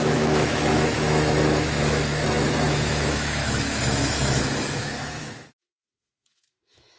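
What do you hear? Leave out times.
Hacksaw strokes through wooden knife-handle scales in short, choppy bursts.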